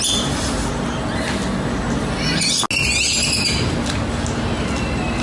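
Small birds chirping in quick high notes, in two spells, one at the start and one around halfway, with a single sharp click in the middle of the second spell.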